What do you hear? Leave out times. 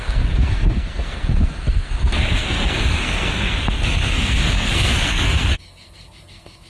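Sea waves breaking and washing over a rocky shore, with wind buffeting the microphone.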